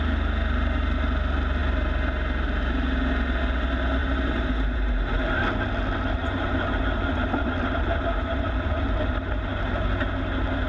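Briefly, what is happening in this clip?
Pro Truck race truck's engine running continuously as it laps a short oval, heard from inside the cockpit with road and wind noise. The note holds fairly steady.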